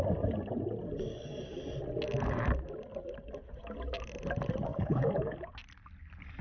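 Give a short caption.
Scuba divers' exhaled breath bubbling from their regulators, heard underwater.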